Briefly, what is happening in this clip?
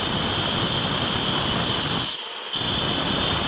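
Handheld angle grinder running under load, its disc grinding the edge of a sink cutout in a granite countertop, with a steady high motor whine over the grinding noise.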